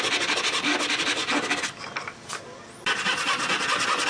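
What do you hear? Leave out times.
Fine-toothed hand saw cutting through thin wooden strips in fast, rasping back-and-forth strokes, with a few short pauses between cuts.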